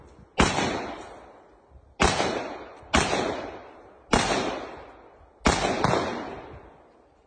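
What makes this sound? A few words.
shotgun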